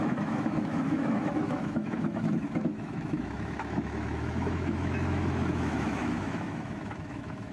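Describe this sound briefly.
Engines of a light dump truck and an excavator running while the truck's raised bed tips out a load of soil.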